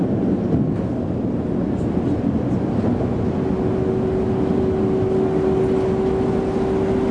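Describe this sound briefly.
Konstal 105N tram running along its rails, heard from inside the passenger car: a steady rumble with a few faint clicks.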